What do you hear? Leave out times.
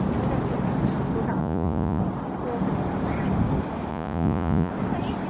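Wind buffeting the microphone over a steady low engine hum, with faint voices now and then.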